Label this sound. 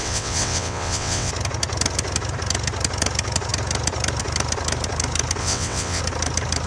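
aircraft engine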